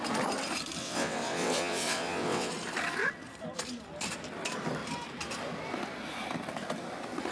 Walking Holme Skate Ramp
Skate boards, BMXers and scooters jumping over a tabletop with a halfpipe at each side.